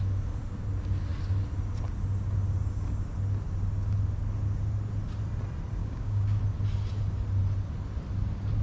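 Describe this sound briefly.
A steady, low engine hum over street ambience, from a motor vehicle out of sight, with a few faint ticks.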